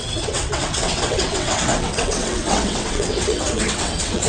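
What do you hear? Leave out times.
Doves cooing faintly in repeated low calls, with a few soft clicks and taps.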